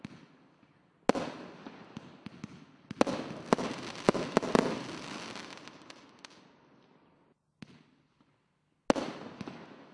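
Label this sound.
fireworks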